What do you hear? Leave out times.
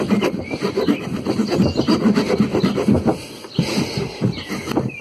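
Multitool's small folding saw blade cutting a thin dry branch by hand, with quick back-and-forth rasping strokes.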